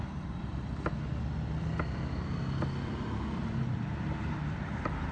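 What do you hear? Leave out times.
Cleavers chopping bitter gourd on wooden chopping boards.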